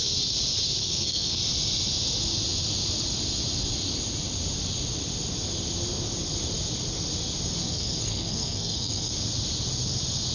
Queeny Park, Town and Country, Missouri, USA - Dogwood Trail Pond
Recording in woods near pond in the evening
Missouri, United States, 19 August 2022, 19:36